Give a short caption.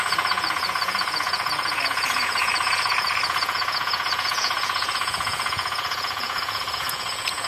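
Steady chorus of frogs and insects from flooded rice paddies: fast pulsing trills at several pitches at once.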